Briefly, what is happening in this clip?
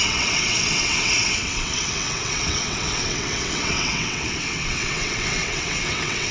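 Jet engines of F/A-18 fighters running on a carrier flight deck: a loud, steady rush with several high whining tones.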